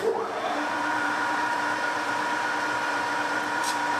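Kingston HJ-1700 geared-head lathe, 7.5 HP drive, spindle started at 650 RPM with an empty chuck. A click, then it spins up to speed within about half a second and runs steadily, with a gear whine over the running noise.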